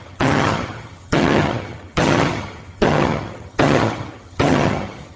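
Six sharp blows, a little under a second apart, each dying away over about half a second: the bent bottom of a 2006 GMC Sierra's steel front door being knocked back into line with a door adjustment tool.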